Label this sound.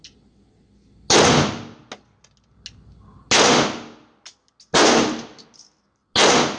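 pistol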